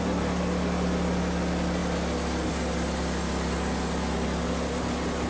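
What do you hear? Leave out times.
Hud-Son portable bandsaw mill's engine running at full speed while its band blade cuts through a log.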